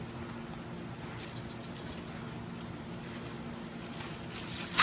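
Steady low hum of street background, with no speech. Near the end a bucket of ice water is tipped over a woman: a sudden loud splash, with her shriek starting over it.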